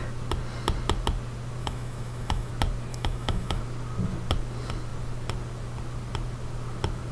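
Stylus tip tapping on a tablet's glass screen while writing by hand: an irregular run of faint clicks.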